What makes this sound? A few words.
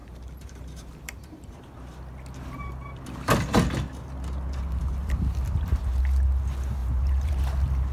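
wind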